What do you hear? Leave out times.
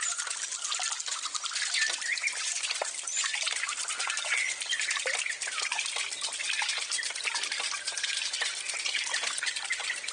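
Water trickling steadily from a bamboo spout onto a small water wheel and into a pool, with short high chirps scattered over it.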